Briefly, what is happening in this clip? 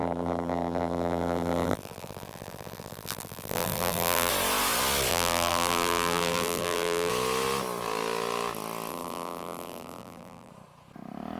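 Suzuki DR-Z400 supermoto's single-cylinder four-stroke engine breathing through a custom twin exhaust, accelerating hard through the gears on several runs. The pitch climbs and drops back at each shift, and grows louder as the bike comes close. The sound is coarse, as picked up by an action camera's microphone.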